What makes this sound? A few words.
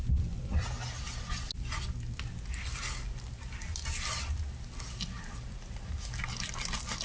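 water pouring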